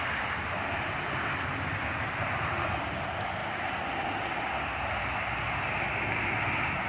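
Jet aircraft flying over: a steady rushing engine noise with a low rumble underneath.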